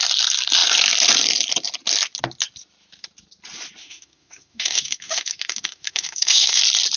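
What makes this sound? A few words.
card pack wrapper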